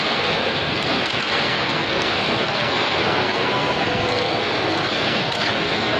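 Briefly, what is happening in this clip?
Steady, even din of a busy indoor shopping mall: crowd chatter and hall noise blending into a continuous wash.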